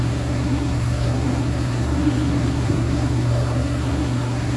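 A steady mechanical hum: a low drone with one held tone above it.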